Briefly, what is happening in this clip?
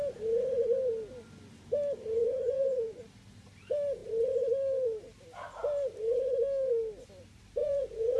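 Ringneck dove cooing.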